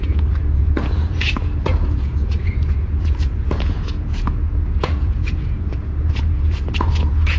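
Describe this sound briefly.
Tennis rally on a hard court.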